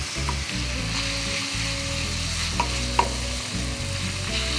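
Garlic, green coriander and sliced black olives sizzling in olive oil in a steel pan while being stirred, with a few sharp clicks of the stirring utensil against the pan.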